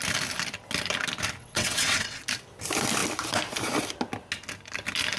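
Plastic bag of grated cheddar crinkling and rustling in irregular bursts as handfuls of cheese are pulled out and scattered over tortilla chips.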